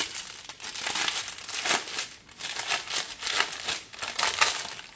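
Clear plastic bag holding diamond painting drill packets crinkling as hands open and handle it, a run of irregular crackles.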